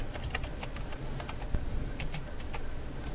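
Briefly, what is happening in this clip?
Typing on a computer keyboard: a string of irregular, fairly faint key clicks.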